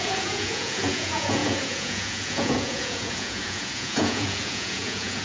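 Sliced onions sizzling in hot oil in a kadhai, a steady hiss.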